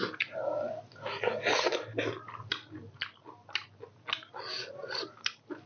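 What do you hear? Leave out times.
Close-miked wet chewing and lip-smacking of a mouthful of rice and pork.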